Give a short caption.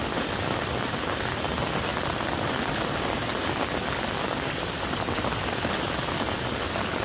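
Steady, dense patter of water drops, like rain falling on a surface, with no pause or change.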